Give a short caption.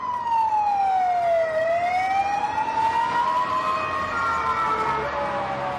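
Ambulance siren wailing.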